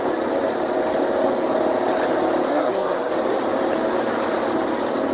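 Excavator engine running steadily.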